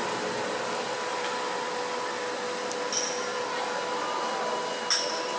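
Steady mechanical drone with a constant pitched hum over a wash of noise. A short sharp click comes about three seconds in, and a louder one about five seconds in.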